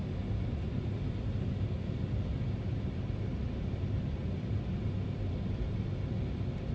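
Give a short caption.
Embraer 190 airliner taxiing, heard from inside the passenger cabin: its two GE CF34-10E turbofans running near idle under a steady rumble and whoosh.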